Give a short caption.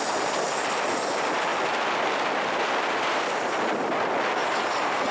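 Home-built model turbojet engine running at high power.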